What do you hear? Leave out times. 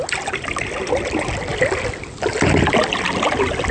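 Kayak paddling: the paddle dipping and splashing in calm creek water.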